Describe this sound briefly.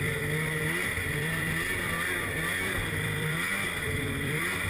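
Snowmobile engine running under load, its pitch rising and falling again and again as the throttle is opened and eased off.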